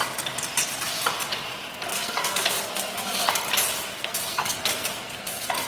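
High-pressure water jet spraying a concrete wall, a steady hiss and spatter with irregular crackles, washing loosened dust off the ground surface to prepare it for crystalline waterproofing.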